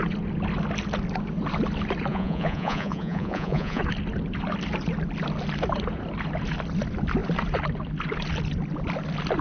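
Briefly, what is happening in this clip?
A kayak being paddled over calm water: a steady wash of water along the hull, broken by many small, irregular splashes and drips from the paddle strokes.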